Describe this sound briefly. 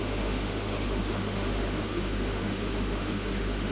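Steady electrical mains hum from aquarium equipment such as pumps, filters and lights, a low drone made of several even tones, with a faint fluttering texture over it.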